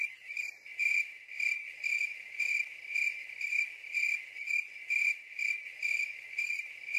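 Cricket chirping steadily: a single high trill that pulses about twice a second.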